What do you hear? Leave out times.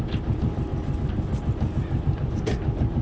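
Sailboat's engine running steadily at low speed as the boat motors in to dock, a low, fast-pulsing rumble. A few light clicks and knocks from a fender being handled over the side rail.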